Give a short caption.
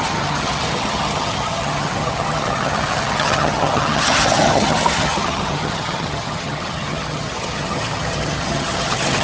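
A horse walking, its hooves clip-clopping, against traffic hissing past on a rain-wet road.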